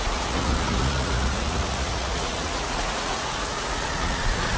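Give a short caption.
Steady heavy rain with rolling thunder.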